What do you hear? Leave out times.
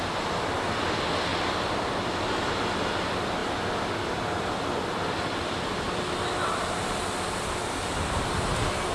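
Steady rumble of a Ro-Ro passenger ferry's engines and propeller wash as it manoeuvres close to the quay, with a faint steady hum, water churning and wind on the microphone.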